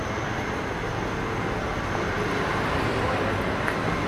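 Steady road traffic noise along a city street, slowly growing louder.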